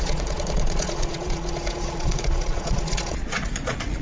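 3D-printed ABS Z carriage being wound down its M6 threaded rod: a rapid run of small plastic-on-thread clicks with a faint steady whine under it. Both stop about three seconds in, and a few separate clicks follow.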